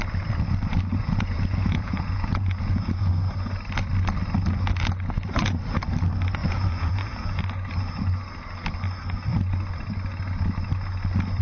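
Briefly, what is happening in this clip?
On-board audio of a mountain bike descending a rough dirt forest trail: a steady low rumble with frequent sharp clatters and knocks as the bike rattles over roots and bumps.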